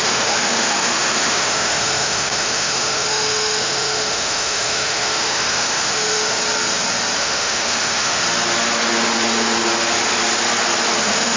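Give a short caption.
Walkera 4G6S micro electric RC helicopter flying, its motor and rotors whining steadily, the pitch drifting a little as the throttle changes.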